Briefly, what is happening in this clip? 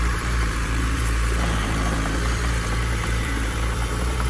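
Komatsu bulldozer's diesel engine running steadily.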